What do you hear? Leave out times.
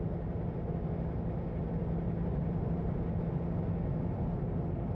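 Kenworth W900L semi truck's diesel engine running under way at highway speed with road noise. Its low drone eases off and picks up again a few times.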